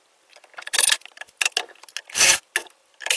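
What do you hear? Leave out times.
Cordless drill driving screws to fasten a drawer-slide track inside a dresser carcass, heard as a series of short rasping bursts with pauses between.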